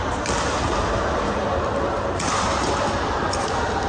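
Badminton rackets striking a shuttlecock in a rally: a few sharp hits, the loudest a little under two and a half seconds in, over a steady hall noise.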